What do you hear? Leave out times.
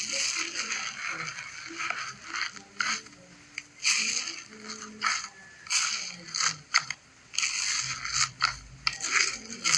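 Fingers pressing and squishing bubbly, air-filled slime: a dense run of small crackling pops and clicks as the bubbles burst.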